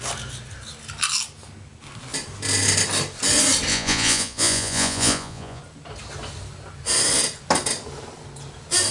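A foil snack-chip bag crinkling and rustling in irregular bursts as a hand rummages in it.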